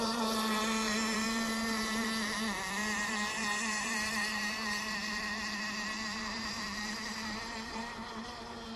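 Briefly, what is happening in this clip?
Kyosho Jetstream 1000 RC boat's GT32 marine nitro two-stroke engine running on the water.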